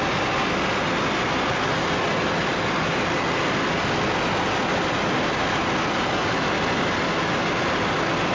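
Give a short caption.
Helicopter in flight heard from inside the cabin: a loud, steady drone of engine and rotor with a constant hum of several held tones, unchanging throughout.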